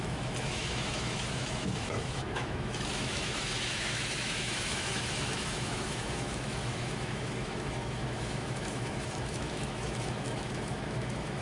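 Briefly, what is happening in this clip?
Crepe-making at a hot round electric griddle: a soft sizzling hiss as thin batter meets the hot plate and is spread, with a few sharp utensil knocks, over a steady low hum.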